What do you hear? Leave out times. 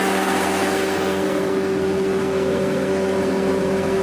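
The New Holland Braud SB 64 straddle carrier's engine runs at a steady speed with a constant hum.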